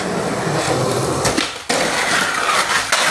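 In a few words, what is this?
skateboard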